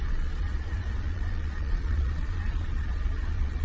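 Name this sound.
car engine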